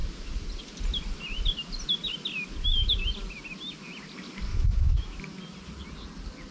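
A small songbird sings a rapid twittering run of short, high chirps for a few seconds. Low, muffled bumps on the microphone sound under it, the loudest a little after halfway.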